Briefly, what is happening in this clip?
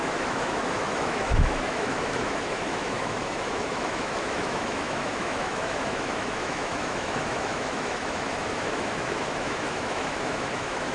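Rushing water of a rocky stream rapid, a steady hiss of fast-flowing water.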